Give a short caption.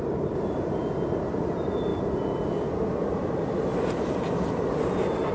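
Steady low rumble of an approaching freight train's diesel locomotives, a GE C44-9W and an EMD SD60F, still far off and growing slightly louder. A few short high chirps sound over it.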